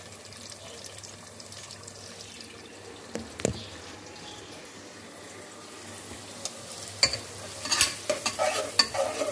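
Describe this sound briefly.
Sliced onions sizzling as they fry in an aluminium pot, stirred with a metal spatula that scrapes and clinks against the pot.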